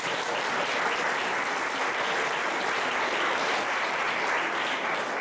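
Audience applauding steadily, a dense clapping of many hands welcoming an announced guest.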